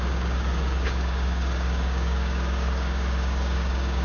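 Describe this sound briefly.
An engine running steadily at idle, a low drone throughout.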